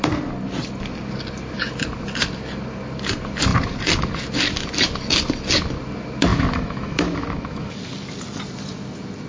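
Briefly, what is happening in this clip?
A kitchen knife knocking repeatedly on a plastic cutting board.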